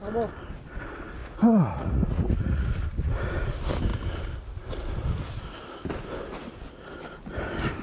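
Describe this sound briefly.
Mountain bike ridden down a rocky dirt singletrack: continuous tyre and trail noise with many knocks and clatter from the bike over rocks and roots.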